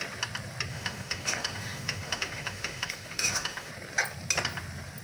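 A steel spoon stirring and scraping watermelon-rind mixture around a kadhai in an irregular run of scrapes and clicks, a few of them louder, over the sizzle of the mixture cooking in dissolving sugar.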